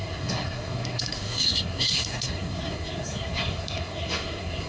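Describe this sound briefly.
Folding knife cutting into and prying apart the tough, spiky husk of a durian.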